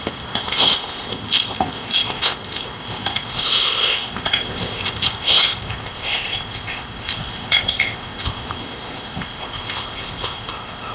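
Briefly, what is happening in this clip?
Scattered light clicks and clinks of chopsticks and a metal spoon against plates and an ice cream tub, with quiet chewing in between.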